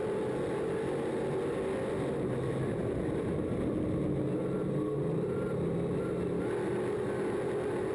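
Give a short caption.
V8 crate engine of a dirt-track modified racing, heard from inside the cockpit: a loud, continuous engine drone whose pitch wavers slightly up and down as the throttle is worked through the laps.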